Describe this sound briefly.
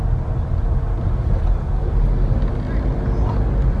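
Car engine and road noise heard from inside the cabin while driving: a steady low rumble.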